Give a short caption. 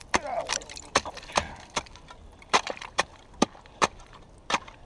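Steel ice chisel (spud bar) chipping the ice open around an ice-fishing hole: a dozen or more sharp strikes at an uneven pace, with crunching and scraping of broken ice between them.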